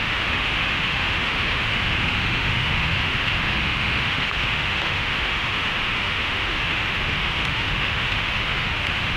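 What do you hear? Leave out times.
Rain falling steadily with an even hiss during a thunderstorm.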